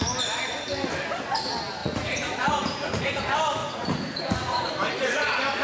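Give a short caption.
Basketball game in an echoing gym: a ball being dribbled on the hardwood court, with voices of players and spectators calling out throughout.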